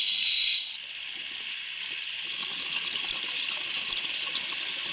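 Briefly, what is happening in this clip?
Underwater sound of a scuba diver's breathing: exhaled bubbles from the regulator gushing past the camera housing in a few separate bursts, over a steady watery hiss.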